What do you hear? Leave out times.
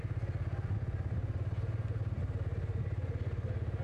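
Car engine idling loudly, a steady low rumble with a fast, even pulse.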